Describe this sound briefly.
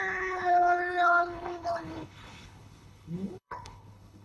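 A domestic cat yowling.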